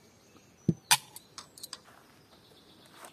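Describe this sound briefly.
A few sharp clinks of a metal ladle against a steel cooking pot and a plate while stew is served.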